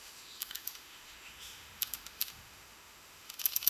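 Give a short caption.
Sporadic keystrokes on a computer keyboard: single clicks and short runs of taps with pauses between them.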